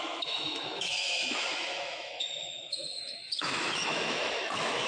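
Badminton doubles rally: several sharp racquet hits on the shuttlecock, with short high squeaks of shoes on the court mat between them.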